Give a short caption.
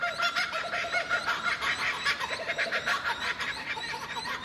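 Koala bellowing: a long, continuous run of rapid rasping pulses.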